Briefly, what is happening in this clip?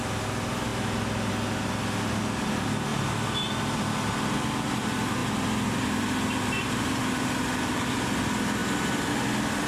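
Hino 500 series truck's diesel engine pulling steadily under a heavy load up a hill.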